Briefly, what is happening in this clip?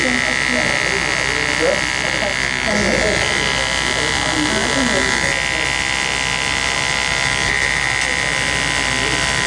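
Andis Ceramic electric hair clipper with a 000 blade running with a steady buzz as it cuts hair at the nape against a comb. The buzz swells and eases as the blade moves through the hair.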